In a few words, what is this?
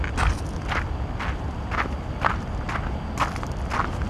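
footsteps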